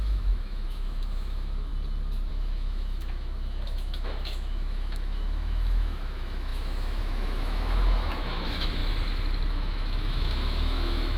small Town, Traffic Sound, Next to the Agricultural land